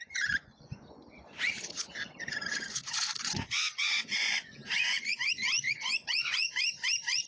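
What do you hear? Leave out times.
Rainbow lorikeets screeching and chattering in quick runs of short, harsh calls, one after another with only brief pauses.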